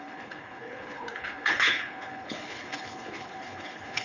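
Two quick clinks of a utensil or dish against a bowl about two seconds in, with lighter handling clicks around them over a faint steady hum.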